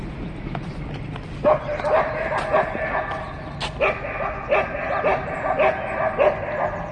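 Dog barking repeatedly, roughly two short barks a second from about one and a half seconds in, excited at a squirrel up a tree.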